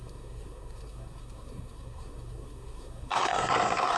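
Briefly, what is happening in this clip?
Steady road and engine noise heard inside a moving car, picked up by a dashboard camera.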